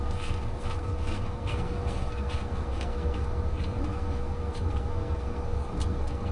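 Steady low rumble of a running car heard inside its cabin, with a faint steady whine over it. A few faint, irregular crunchy clicks come from chewing a potato chip.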